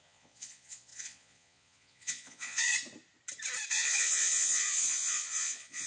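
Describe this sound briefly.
Scattered knocks and clatter of rocks and rubble being handled, with quiet gaps between.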